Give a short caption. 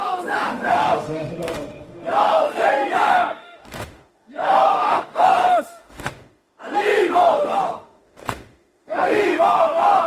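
A large crowd of male Muharram mourners chanting in unison: loud, short shouted phrases in a steady rhythm.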